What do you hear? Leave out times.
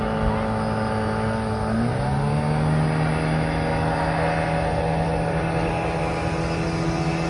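Motorboat engine droning steadily.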